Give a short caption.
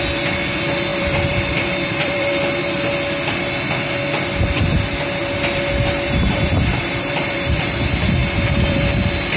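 Heavy lathe running, turning a large steel cylinder against the cutting tool: a steady machine hum with a steady mid whine and a higher whine over a hiss.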